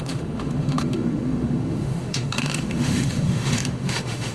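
Oil fill cap being unscrewed and pulled from a generator's crankcase: a few small clicks and scrapes around the middle. A steady low hum runs underneath.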